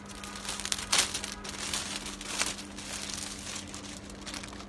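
Clear plastic garment packaging crinkling as a cotton dress is pulled out of it. It comes in irregular bursts, loudest about half a second in, over a steady low hum.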